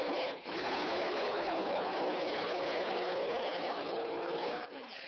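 Pro Mod drag racing car doing a burnout: the engine is held at high revs with its tyres spinning, dips briefly about half a second in, then is cut back abruptly near the end to a much lower level.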